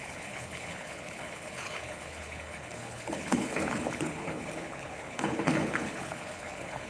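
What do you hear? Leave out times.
Chicken soup boiling in a stainless-steel pot with a steady bubbling hiss, stirred with a metal ladle that scrapes and clinks against the pot.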